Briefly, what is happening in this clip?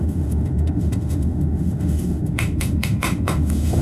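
Sharp clicks of Glock 19X pistol parts being handled and fitted together.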